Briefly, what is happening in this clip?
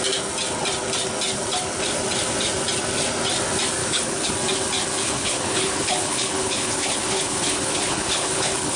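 Nasi goreng stir-frying in a steel wok.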